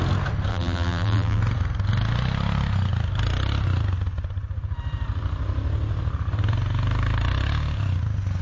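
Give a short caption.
Small off-road engine of an ATV or three-wheeler running under throttle, its pitch and level rising and falling as it is ridden.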